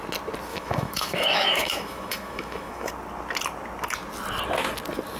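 Chewing and mouth sounds of a person eating a soft cream-filled milk doughnut, with a few sharp clicks between about a half and two seconds in.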